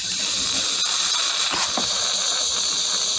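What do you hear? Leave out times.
Air hissing out of a leaking joint in a car's turbo boost pipe as it is blown into by mouth through a rubber leak-tester plug.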